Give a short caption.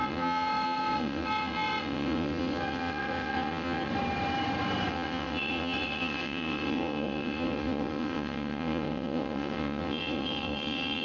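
A procession of many motorcycles riding past, their engines running together in a continuous dense drone.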